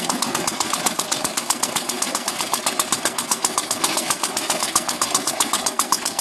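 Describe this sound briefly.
Standard Monarch walk-behind garden tractor's engine running for the first time. It fires in a steady, rapid, even rhythm of exhaust beats that does not change pace.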